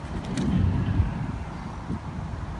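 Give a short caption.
A child's kick scooter rolling over a concrete skate park surface, with a low steady rumble and a few sharp knocks as the wheels hit bumps and ramp edges.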